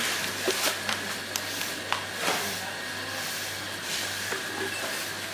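Asian elephant chewing a mouthful of long leafy grass: scattered crackles and snaps of leaves over a steady hiss.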